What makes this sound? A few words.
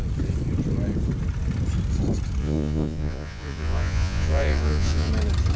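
rumble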